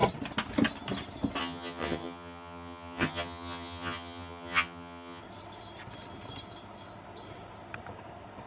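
A cat playing with toys on a wooden floor: two bursts of clicking and rattling as it bats at them and at a plastic circle track toy with a ball inside, the second burst ending in a sharp knock about five seconds in.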